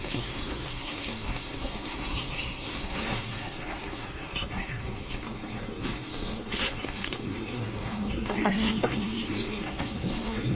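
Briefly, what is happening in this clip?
Rural outdoor ambience: birds chirping over a steady high insect drone, with a few light knocks as dry firewood is picked up and dropped into a plastic basin in the later part.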